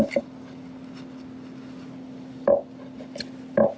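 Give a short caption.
Sharp wooden knocks on a tabletop as a wooden stick is rolled up inside a cotton t-shirt.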